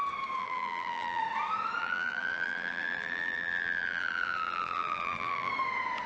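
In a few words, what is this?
siren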